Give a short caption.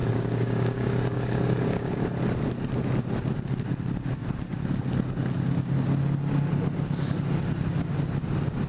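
Motorcycle engine running at cruising speed, heard from the rider's own bike with wind rushing past.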